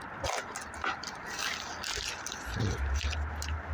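Footsteps and handling noise from a phone carried while walking across wet gravel: scattered clicks and short scrapes, the sharpest about half a second and a second in, over an on-and-off low rumble on the microphone.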